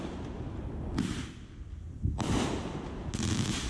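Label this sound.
fireworks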